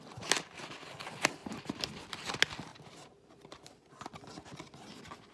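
Irregular sharp clicks and taps, roughly a second apart, over light crinkling and rustling: handling noise from working with kitchen items by hand.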